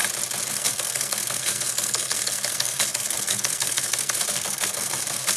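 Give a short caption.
Teletype Model 15 teleprinter printing line after line: its motor runs with a steady hum under a rapid, continuous mechanical clatter of the typebars striking.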